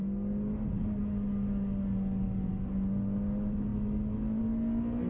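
Modified Toyota Corolla's 1.8-litre VVTL-i four-cylinder engine, with ported headers, ported intake and muffler delete, heard from inside the cabin while accelerating. The note steps up at the start, then climbs slowly and steadily as the engine pulls.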